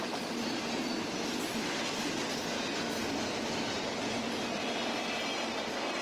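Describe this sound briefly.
BNSF intermodal stack train's cars rolling past at a steady pace, a continuous rumble of wheels on rail with irregular clicks as wheels cross rail joints.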